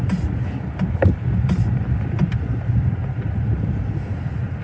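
Low, steady rumble of a car moving slowly, heard from inside the cabin, with a few light clicks scattered through it.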